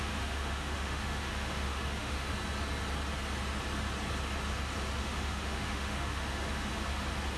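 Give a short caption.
Helicopter in cruising flight heard from inside the cabin: a loud, steady drone of rotor and engine with a deep low hum and a thin steady tone above it.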